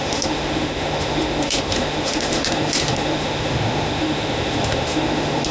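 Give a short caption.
Cylindrical lithium-ion battery cells being handled: light, irregular clicks and taps as the cells knock against one another and the bench.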